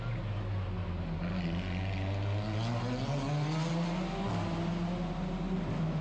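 Racing car engines at high revs on a street circuit. The engine note climbs for a couple of seconds, then drops about four and a half seconds in.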